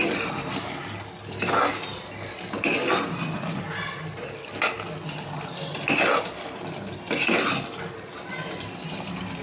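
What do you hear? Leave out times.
Chicken curry bubbling in an open aluminium pressure cooker over a high flame, a steady wet hiss.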